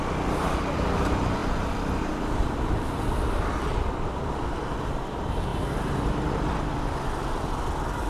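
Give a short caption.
Steady rumble of road traffic.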